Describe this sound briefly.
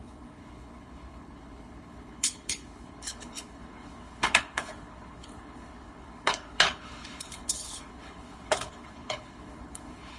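Utensils clinking and scraping against a crock pot while a beef roast is prodded and cut in the pot, about a dozen sharp, irregular clinks.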